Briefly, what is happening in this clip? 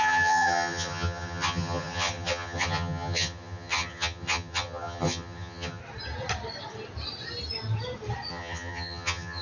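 Spoons and forks clicking and scraping on plates.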